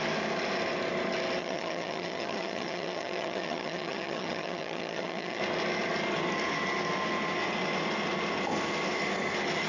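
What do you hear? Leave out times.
Cam grinder's abrasive wheel grinding the intake lobes of a solid roller FE Ford camshaft under flowing coolant: a steady grinding hiss over a machine hum, with a few faint ticks.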